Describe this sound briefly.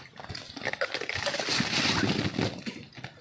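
Gray langurs feeding on scattered grain: faint, scattered crunching and rustling.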